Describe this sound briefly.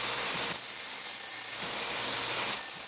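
Small bench belt grinder running, its sanding belt grinding a neck knife's epoxied handle.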